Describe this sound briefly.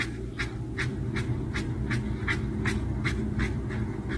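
A pen scratching on sketchbook paper in quick, repeated colouring-in strokes, over a steady low hum.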